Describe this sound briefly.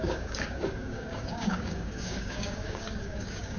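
Rice and curry being squeezed and mixed by hand on a steel plate: irregular wet squelches and sticky clicks, a few of them sharper, spread throughout.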